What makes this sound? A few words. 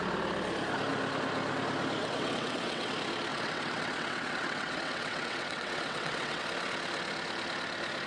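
tractor engine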